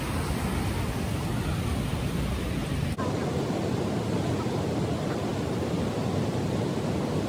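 Steady rush of river water running over rocks and rapids. About three seconds in, a cut changes it to a similar rush with less low rumble.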